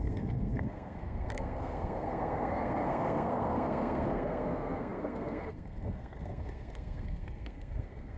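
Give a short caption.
Wind buffeting the microphone of a camera on a moving bicycle, over the low rumble of the tyres rolling on track and road.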